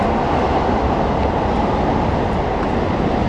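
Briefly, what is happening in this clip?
A train running past on the tracks: a steady rumble of wheels on rail.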